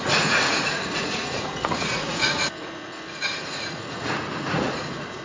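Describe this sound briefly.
Steel kiln car rolling along floor rails, its loaded ceramic tiles clinking and rattling.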